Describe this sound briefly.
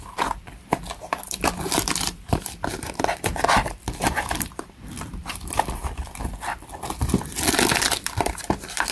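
Clear plastic shrink wrap crinkling and tearing as it is pulled off a cardboard trading-card box, in irregular crackles.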